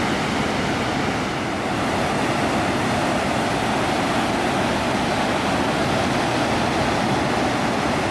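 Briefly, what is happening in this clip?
Ocean surf breaking on a beach: a steady, continuous wash of waves.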